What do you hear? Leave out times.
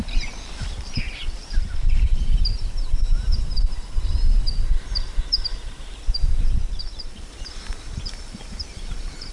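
Small birds chirping repeatedly.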